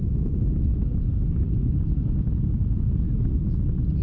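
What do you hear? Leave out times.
Loud, steady low rumble of wind buffeting the microphone of a camera carried through the air by a tandem paraglider in flight.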